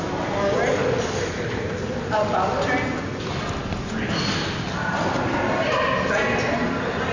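A voice calling short words, one to two seconds apart, in a large echoing hall: the obedience judge's heeling commands. Light footsteps can be heard under them.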